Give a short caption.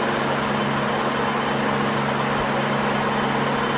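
Steady mechanical hum with an even hiss, holding several fixed low tones at a constant level: a machine such as a fan or heater running in the workshop.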